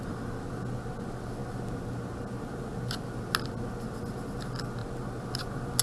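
Pencil drawing on paper: faint scratching of the lead, with a few short ticks, the sharpest about three and a half seconds in.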